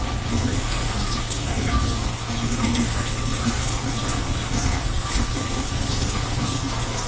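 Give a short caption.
Steady rush and bubbling of water circulating in a home aquarium, with a low steady hum underneath.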